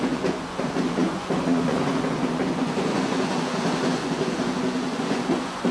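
Military pipe band playing: bagpipes sounding their steady drones under the chanter tune, with frequent drum beats.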